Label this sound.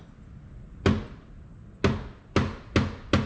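truck mirror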